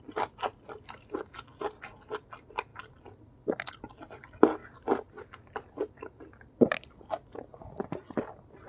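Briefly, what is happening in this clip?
Chewing and crunching of crispy battered fried chicken smothered in chili sambal, in irregular clusters of short crunches and mouth clicks with brief pauses between.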